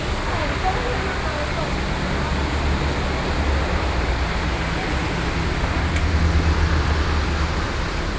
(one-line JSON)
{"title": "Beitou Library, Taipei City - Beitou Library", "date": "2012-10-26 15:31:00", "latitude": "25.14", "longitude": "121.51", "altitude": "26", "timezone": "Asia/Taipei"}